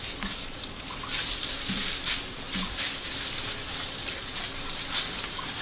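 Dry forest ambience: a steady high-pitched insect drone, with a few faint brief rustles and clicks.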